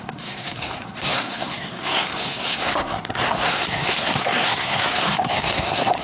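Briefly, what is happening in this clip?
Thin plastic wrap and disposable plastic gloves crinkling and rustling as the wrap is gathered up and squeezed to strain infused oil into a glass jar.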